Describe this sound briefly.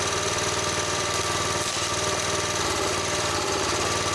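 A small engine of the ATV and crane-trailer setup runs steadily at a constant speed.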